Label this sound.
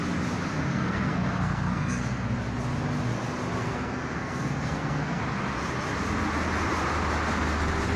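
car engine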